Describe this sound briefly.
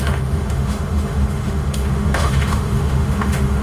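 A spoon stirring chicken through a thick yogurt marinade in a plastic bowl: wet squishing with several sharp clicks as the spoon knocks the bowl.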